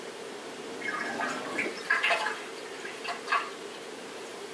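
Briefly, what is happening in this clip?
Bosch SHE4AP02UC dishwasher drain pump starting and stopping over a faint steady hum.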